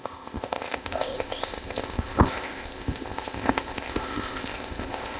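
Hooves of a Haflinger draft horse team clip-clopping on a paved road, irregular knocks of several horses' feet. One sharp, much louder knock a little over two seconds in.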